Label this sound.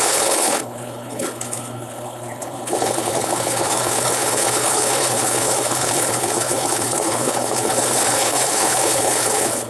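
sewing machine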